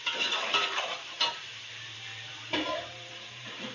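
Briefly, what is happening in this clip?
A metal spoon stirring and knocking against a metal cooking pot, with rapid clanks that ring, over the sizzle of onion masala and whole spices frying in oil.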